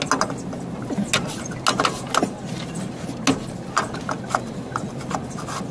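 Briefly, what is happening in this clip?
Scattered sharp metallic clinks and knocks as a rear drum-brake drum is slid over the brake shoes and handled on the wheel hub.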